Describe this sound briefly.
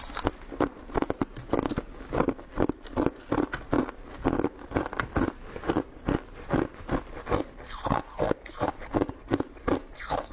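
Mouth crunching and chewing thin shaved ice close to the microphone.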